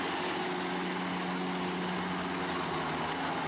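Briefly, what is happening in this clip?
John Deere X758 garden tractor's Yanmar three-cylinder diesel running steadily at an even pitch as the tractor drives across grass.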